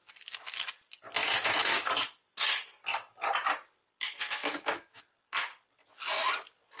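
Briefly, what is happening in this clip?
A hand tool scraping in a run of short, irregular strokes on the plastic laptop display casing.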